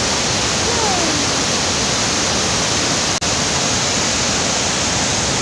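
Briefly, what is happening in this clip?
Steady rushing of Nabuyole Falls on the Nzoia River in heavy flow, brown floodwater pouring over rocks and churning through the rapids below.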